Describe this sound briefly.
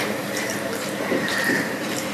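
Eating by hand: fingers working rice and curry on the plate, with wet chewing and mouth sounds and many small clicks.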